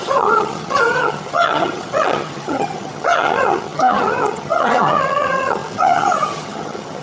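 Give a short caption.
A young animal whimpering.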